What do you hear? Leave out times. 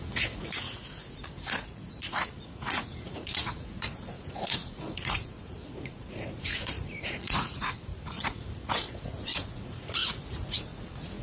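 Irregular sharp clicks and ticks, about twenty of them spread unevenly, a few much louder than the rest, over a faint background.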